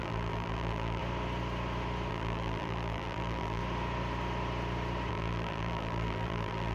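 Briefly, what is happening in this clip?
An engine running steadily at idle, a constant low hum.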